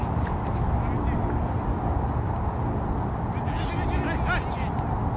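Steady low rumble of wind on the microphone over an open field, with a few faint distant honking calls about three and a half and four and a half seconds in.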